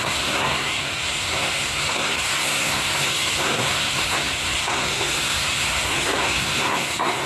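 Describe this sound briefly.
Oxy-fuel cutting torch burning on steel plate: a steady flame hiss.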